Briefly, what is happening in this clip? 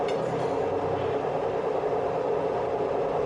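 Washing machine running: a steady mechanical drone, with a few light clicks over it.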